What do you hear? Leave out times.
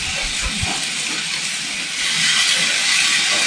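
Scotch fillet steak sizzling on hot grill grates while held pressed down with a spatula for even sear marks.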